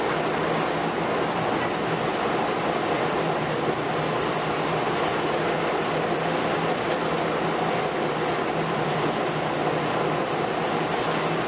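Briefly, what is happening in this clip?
Diesel engines and hydraulics of demolition excavators, including a Liebherr R 950 Demolition long-front (200 kW engine), running steadily under load with a dense mechanical rumble as the high-reach boom breaks down the building.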